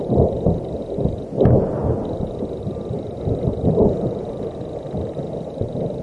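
Stored ammunition exploding in a warehouse fire: a rumble of distant blasts and pops, with the loudest bangs about two seconds in, about four seconds in and just after six seconds.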